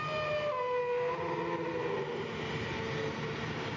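The Grand Éléphant walking machine running: a low diesel-engine drone under a sustained mechanical whine. The whine steps down in pitch twice as the hydraulics work the moving trunk.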